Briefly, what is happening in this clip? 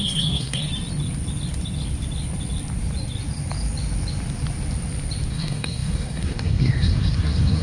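Birds chirping and calling in short bursts of quick, high notes.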